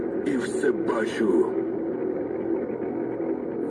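Speech: a voice reciting poetry, continuing without a pause.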